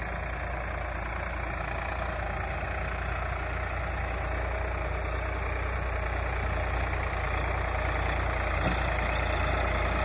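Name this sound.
tractor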